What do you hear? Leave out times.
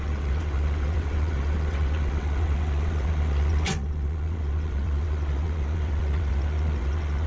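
Fire truck's Cummins diesel engine idling steadily.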